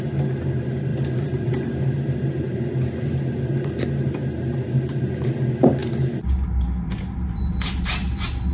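Small handling sounds of wires and an outlet over a steady low hum, with a sharp click just before six seconds in. Then a DeWalt cordless drill runs slowly with a faint high whine, tightening a wire on the outlet's terminal screw.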